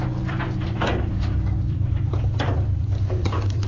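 Irregular knocks and rattles of a hoist barrel being lowered down a mine shaft, over a steady low machine hum.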